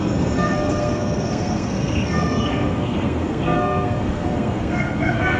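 A church bell being rung, heard from a few houses away, sounding about once a second. Birds chirp over it, and a high trill runs through the first half.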